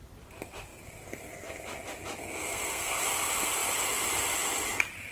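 A vape being drawn on: a few faint clicks, then a steady airy hiss of air pulled through the atomizer, with a thin whistle, lasting about two and a half seconds and ending in a sharp click about four and a half seconds in.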